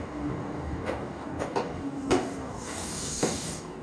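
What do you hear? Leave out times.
Ryutetsu 5000 series electric train running into a station platform: its wheels clack over rail joints in pairs as each bogie passes, with short brake squeals.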